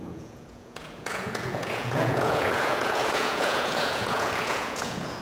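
A small crowd applauding. The clapping starts about a second in, builds quickly and fades out near the end.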